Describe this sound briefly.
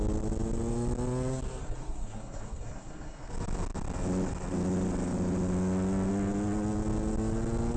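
Rotax 125 single-cylinder two-stroke kart engine heard onboard, rising in pitch on three long pulls along the straights. The pitch drops away between the pulls as the throttle comes off for the corners.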